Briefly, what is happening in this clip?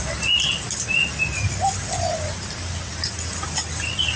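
Birds chirping faintly.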